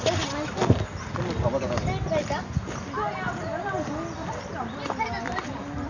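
Indistinct voices talking, not clear enough to make out words. A few sharp knocks, the loudest about half a second in, are typical of footsteps while walking.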